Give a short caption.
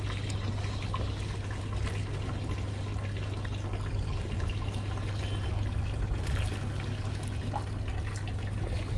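Harbour water trickling and sloshing against the moored boats and quay, over a steady low hum.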